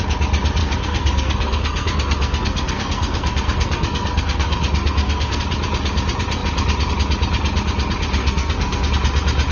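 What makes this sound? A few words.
tractor engine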